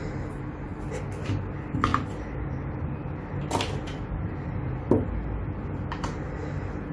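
Small hard-plastic clicks and taps as Nendoroid figure parts and a clear plastic display stand are handled and snapped together, a few sharper clicks scattered through.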